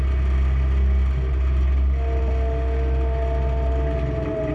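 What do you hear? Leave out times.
Skid steer loader's engine and hydraulics running, heard from inside the open cage cab: a low rumble under a steady whine.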